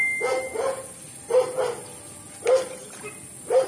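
An animal calling over and over, about once a second, each call in two short parts. A metallic ring fades out at the start.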